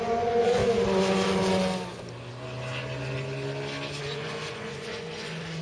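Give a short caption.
High-performance sports car engines passing at speed on a racetrack.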